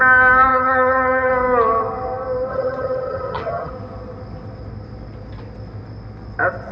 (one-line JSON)
{"title": "Marina Kalkan, Turkey - 915c Muezzin call to prayer (early morning)", "date": "2022-09-22 05:45:00", "description": "Recording of an early morning call to prayer\nAB stereo recording (17cm) made with Sennheiser MKH 8020 on Sound Devices MixPre-6 II.", "latitude": "36.26", "longitude": "29.41", "altitude": "6", "timezone": "Europe/Istanbul"}